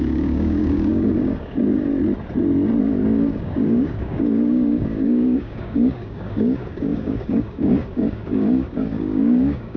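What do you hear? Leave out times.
Dirt bike engine under trail riding, heard from the bike itself. The note rises and falls as the throttle is worked.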